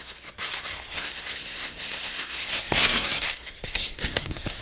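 A paper towel being torn and handled: a crackly, rustling paper sound made of many small clicks, growing louder about three seconds in.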